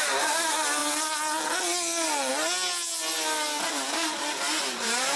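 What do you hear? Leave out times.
Small hatchback race car's engine revving hard, its pitch climbing and falling back again and again as the driver accelerates, shifts and brakes through a cone slalom.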